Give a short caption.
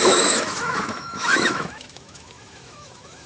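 Radio-controlled scale rock crawlers' small electric motors and geared drivetrains whirring as the trucks crawl through dry leaves and over rock, with tyres crunching the leaves.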